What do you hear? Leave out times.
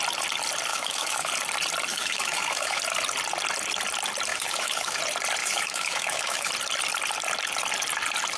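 Small creek trickling and splashing steadily over rocks in a narrow channel, a continuous babble of water with little low rumble.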